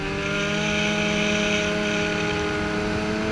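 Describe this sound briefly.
Sportbike engine running hard at speed, heard from the rider's own bike, with steady wind rush.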